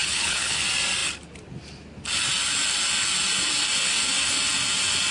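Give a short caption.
Mini cordless screwdriver running in two bursts.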